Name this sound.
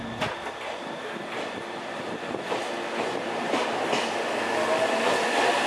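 train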